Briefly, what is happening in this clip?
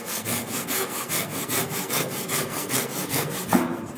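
A handsaw crosscutting a squared timber beam by hand, in quick, even back-and-forth strokes. The sawing breaks off and picks up again a few times.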